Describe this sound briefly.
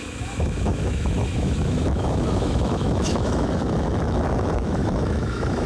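Construction machinery running steadily and loudly at a concrete slab pour.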